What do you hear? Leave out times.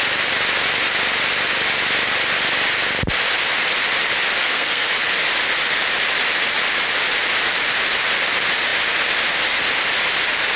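Steady hiss of an old film soundtrack.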